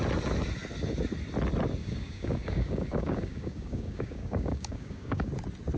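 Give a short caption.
Gusting wind buffeting the microphone.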